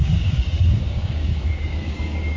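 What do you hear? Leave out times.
Distant Arrow Dynamics steel roller coaster train rumbling along its track.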